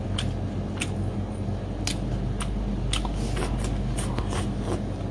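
Close-up eating sounds of spicy marinated scallop being bitten and chewed: short wet clicks and smacks, roughly two a second, with one louder smack just before the end.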